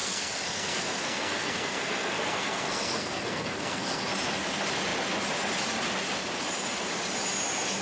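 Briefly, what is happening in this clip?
Florida East Coast Railway double-stack intermodal freight train rolling past on a curve: a steady, loud rumble and clatter of steel wheels on rail, with some high wheel squeal.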